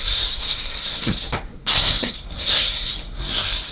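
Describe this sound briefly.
Many plastic bottle caps clicking and clattering against one another as they are moved about on a shag rug by hand and bare feet: a steady, dense run of light clicks.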